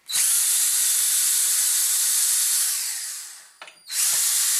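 DeWalt cordless drill running at steady speed, spinning the sculpture armature's rod to work it out. It runs for about two and a half seconds and winds down, then starts again about four seconds in.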